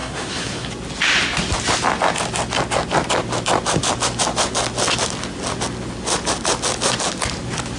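Kitchen knife sawing lengthwise through a crusty French baguette: a fast run of short, crackly rasps as the blade saws back and forth through the crust, several strokes a second. It starts about half a second in and stops shortly before the end.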